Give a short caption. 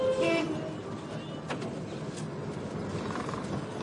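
Street traffic noise with a steady rumble near the bus stand.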